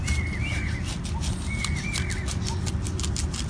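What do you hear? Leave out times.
A knife cutting down through a whole elephant foot yam, giving irregular sharp clicks and crackles as the blade works through the hard corm.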